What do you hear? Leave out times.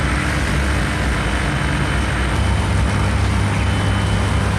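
Steady low hum with a faint hiss from the aquarium's overflow sump filtration running.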